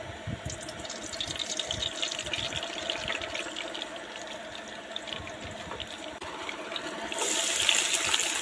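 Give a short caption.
Sliced onions sizzling in hot oil in a non-stick wok.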